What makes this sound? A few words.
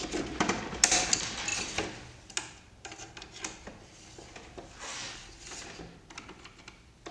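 printer cover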